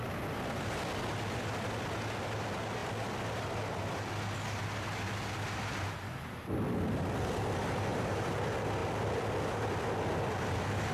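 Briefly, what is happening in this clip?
E8-series Shinkansen passing through a station at high speed.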